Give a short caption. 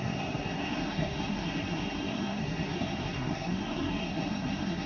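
Steady, loud turbine whine from a parked Airbus A320, several constant tones over a hiss, running without change.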